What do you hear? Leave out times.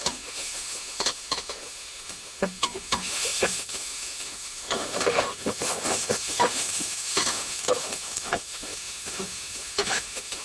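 Chopped garlic sizzling in hot oil as it fries golden in a metal pot. A metal spoon stirs it, scraping and clinking against the pot many times in quick irregular strokes.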